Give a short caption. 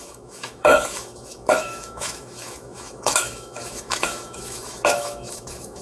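Metal spoon stirring a stiff chili-paste seasoning in a stainless steel bowl.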